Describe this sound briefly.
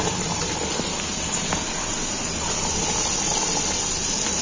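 Hot oil sizzling steadily in an iron kadai as a puri deep-fries.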